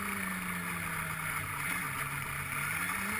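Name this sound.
race car engine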